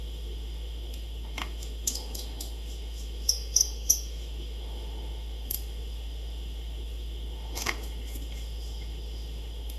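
Precision screwdriver working small screws in a smartphone's frame: scattered light metallic clicks and ticks, a quick cluster about three and a half seconds in.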